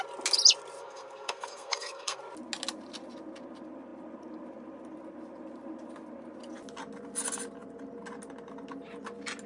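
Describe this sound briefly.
Irregular light clicks, clacks and taps of a metal cabinet-hardware drilling jig being handled and adjusted: sliding stops and rulers knocking together and thumbscrews being worked.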